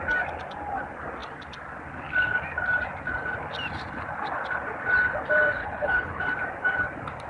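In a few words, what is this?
beeping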